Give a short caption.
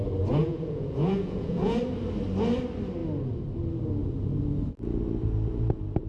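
Ferrari F430 Scuderia's V8 revved in a concrete underpass, echoing.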